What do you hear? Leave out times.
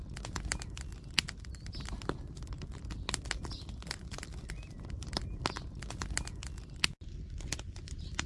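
Wood cooking fire crackling, with irregular sharp pops over a low steady rumble. A bird gives a short chirping call a few times.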